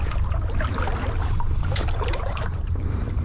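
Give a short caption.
Close-up splashing, clicks and rustling handling noise.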